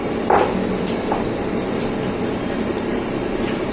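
Mustard seeds and urad dal sizzling steadily in hot oil in a kadai for tempering, with a few faint pops. A sharp knock about half a second in.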